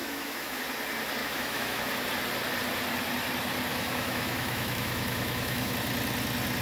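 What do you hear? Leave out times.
2018 Volvo D13M inline-six turbo diesel on a test run, held at raised revs with a steady drone.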